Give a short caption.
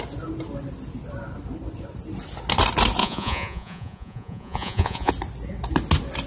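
Plastic DVD cases being handled and shuffled by hand: irregular bursts of clicks, clacks and rustling.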